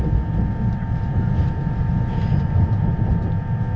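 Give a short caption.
Inside the cabin of a 651 series limited express electric train as it pulls out and gathers speed.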